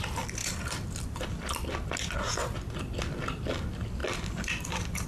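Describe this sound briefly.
A person biting into and chewing a carne asada taco on corn tortillas, with many short, sharp, irregular chewing clicks.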